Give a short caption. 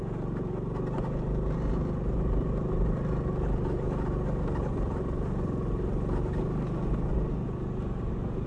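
Motor scooter engine running under load on a steep, rough dirt track.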